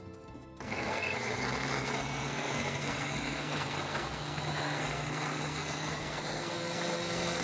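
Philips countertop blender motor starting about a second in and running steadily, grinding shallots, garlic, candlenuts, turmeric and ginger with a little water into a spice paste. Near the end it winds down in pitch and stops.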